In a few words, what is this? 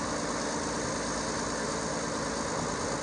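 tractor engine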